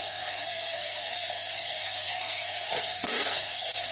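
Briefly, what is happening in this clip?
Oil sizzling steadily in an iron kadai as a folded egg-filled paratha shallow-fries, with a few sharp clicks of the steel spatula against the pan.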